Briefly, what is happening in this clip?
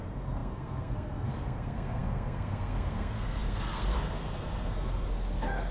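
City street traffic heard from a moving bicycle.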